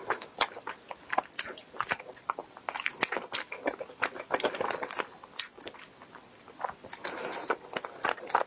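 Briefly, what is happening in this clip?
Bites and chewing of sticky green glutinous rice cakes (qingtuan), heard close up as a steady run of small mouth clicks and chewing sounds.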